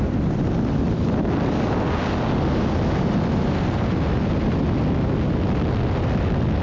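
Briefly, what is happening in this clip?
Wind and propeller-engine noise at the open door of a jump plane in flight, a steady rush with the wind buffeting the microphone.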